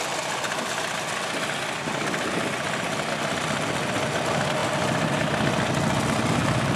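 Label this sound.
motorcycle engine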